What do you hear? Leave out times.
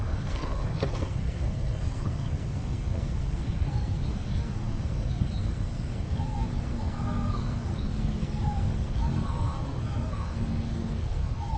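Rural field ambience: many short bird calls scattered throughout over a steady low rumble.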